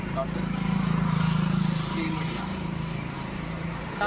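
A steady low engine hum, loudest about a second or two in, with the faint chatter of a group of men behind it.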